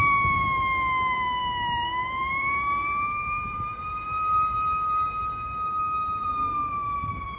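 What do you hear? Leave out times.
Fire engine siren on a slow wail.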